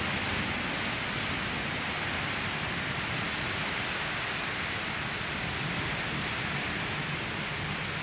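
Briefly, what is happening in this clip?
Rain falling steadily in a night thunderstorm, with low rumbles of thunder swelling and fading several times.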